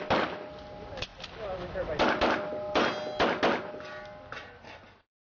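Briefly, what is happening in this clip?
Pistol shots fired in quick strings of two to five with short pauses while the shooter moves through a timed stage.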